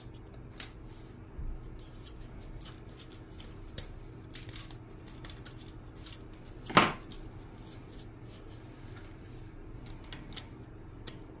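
A hand tool cutting thin plastic speaker housing: scattered small snips and clicks, with one louder snap about six and a half seconds in.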